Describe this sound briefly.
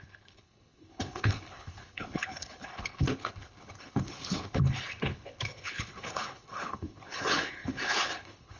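Utility knife cutting through a cardboard box wrapped in clear packing tape: irregular scraping and crackling strokes that come in bursts.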